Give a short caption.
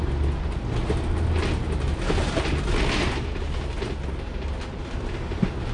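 Double-decker bus's engine rumble and road noise heard from inside the cabin while under way.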